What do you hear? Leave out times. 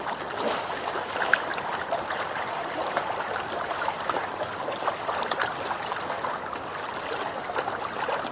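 Small waves lapping against a rocky lakeshore, a faint steady wash with a few light clicks.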